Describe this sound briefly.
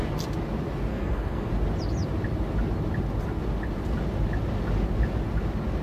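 Steady road and tyre rumble heard inside the cabin of a Hyundai Ioniq Electric driving at about 65 km/h.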